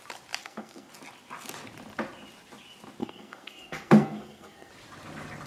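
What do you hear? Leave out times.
Knife and gloved hands working inside a hanging roe deer carcass while the rectum is cut free during gutting: scattered small clicks and handling noises.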